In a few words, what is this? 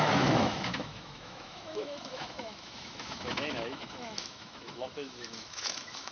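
car engine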